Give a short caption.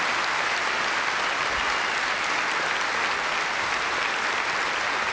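Audience applauding, long and steady.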